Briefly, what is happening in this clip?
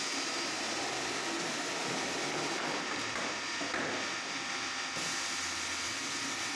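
Semi-automatic crosscut saw, an old Finnish machine rebuilt to run on air cylinders, running with its saw blades spinning while a wood panel is pulled through between the blades and cut.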